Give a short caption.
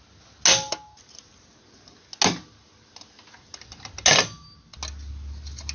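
Hand pop rivet gun setting blind rivets into a metal lantern body: a string of about nine sharp snaps and clicks at irregular intervals, a few of them much louder than the rest.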